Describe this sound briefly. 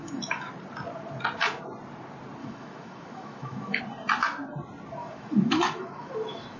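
Irregular clicks and taps from a computer keyboard and mouse, with a few sharper keystrokes among lighter ticks.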